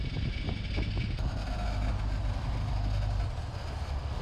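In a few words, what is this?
boat engine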